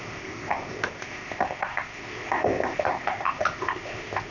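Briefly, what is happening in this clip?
Silicone pop-it fidget toy having its bubbles pressed in one after another by fingers.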